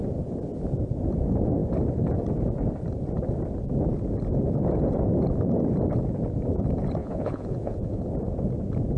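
Downhill mountain bike rattling and clattering steadily as it runs fast over a rocky trail, with short clicks from tyres hitting stones and the bike's chain and frame. There is one sharper knock near the end.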